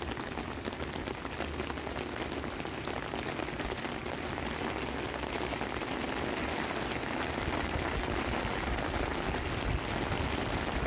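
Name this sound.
rain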